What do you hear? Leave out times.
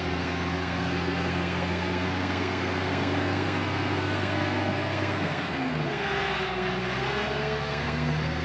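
Crawler bulldozer's diesel engine working under load as it pulls a tile plow through the ground.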